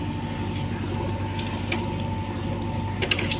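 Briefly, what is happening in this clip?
JCB backhoe loader working its digging arm.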